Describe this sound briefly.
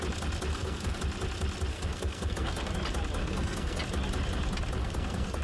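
Vintage tractor diesel engine running steadily at idle with a deep, even thudding.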